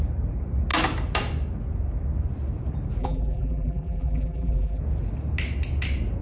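Two light clinks of hard objects about half a second in, then a hand-held lighter clicked three times in quick succession near the end while lighting a wooden stick, over a low room hum.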